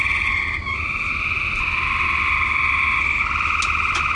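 Frogs trilling in a steady chorus, a fast pulsing trill at two pitches, shifting slightly about a second in and again near the end.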